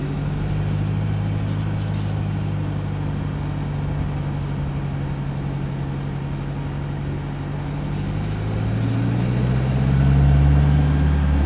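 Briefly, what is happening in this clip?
Exhaust of an Isuzu KB300's 3.0 litre four-cylinder turbo diesel, heard from a microphone under the truck while driving.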